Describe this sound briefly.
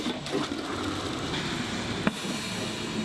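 CPM 500 pneumatic piston liquid filler running.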